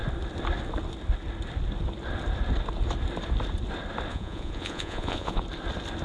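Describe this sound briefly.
Mountain bike rattling over a rough dirt trail: irregular knocks and clatter over a low rumble of tyre and wind noise.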